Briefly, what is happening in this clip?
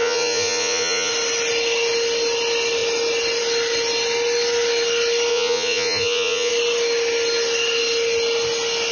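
Ryobi P713 18-volt cordless handheld vacuum running steadily with its wide nozzle attachment, picking debris off car floor carpet: a constant motor whine over a rushing hiss of air.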